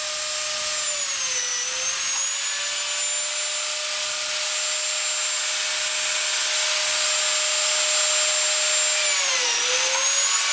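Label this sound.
biscuit joiner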